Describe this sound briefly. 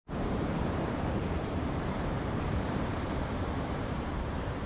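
Steady rush of ocean surf breaking below a clifftop, with some wind.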